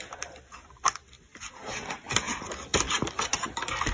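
Pages of a picture book being turned and handled: soft paper rustling with a few light clicks and taps scattered through it.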